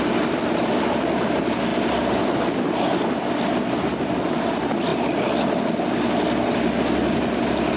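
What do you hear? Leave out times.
High-speed passenger ferry passing: rushing water from its bow wash and hull.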